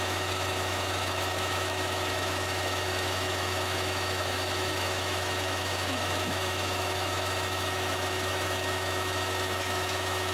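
A steady low hum with hiss and several faint steady tones over it, the background noise under the narration of silent film; two small clicks about nine and a half seconds in.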